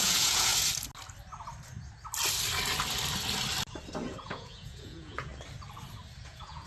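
Water pouring and splashing in two spells, the first stopping abruptly about a second in and the second running from about two and a half to four seconds in. Faint bird chirps and small clicks in between and afterwards.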